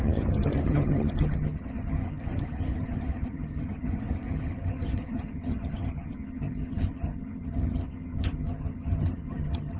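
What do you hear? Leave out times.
SJ X2000 high-speed electric train heard from inside the carriage while running at speed: a steady low rumble with several constant hum tones and frequent light clicks and rattles.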